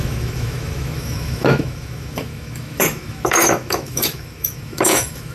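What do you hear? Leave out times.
Scattered clinks and knocks of metal tools and small parts being handled and set down on a workbench, along with an aluminium pressure-cooker lid being moved about, over a steady low hum.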